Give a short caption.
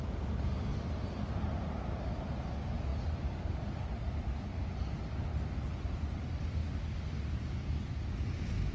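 Jet engines of a Boeing 787-9 airliner flying low on final approach and moving away, heard as a steady low rumble.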